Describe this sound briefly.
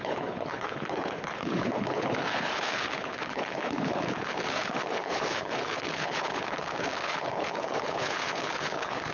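A consumer fireworks finale: a continuous barrage of bangs and crackling, with heavier booms now and then.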